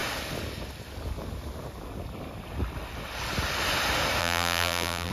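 Small waves washing onto a sandy beach, swelling at the start and again about three and a half seconds in, with wind buffeting the microphone.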